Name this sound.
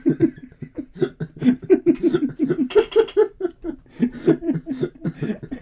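laughter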